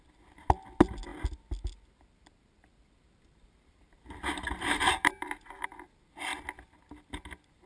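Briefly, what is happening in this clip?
Bursts of scraping and rubbing.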